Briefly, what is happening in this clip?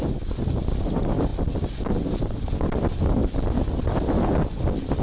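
Wind buffeting the microphone of a bicycle-mounted camera as the bike rolls fast over a rutted, muddy trail, with frequent knocks and rattles from the bike over the bumps.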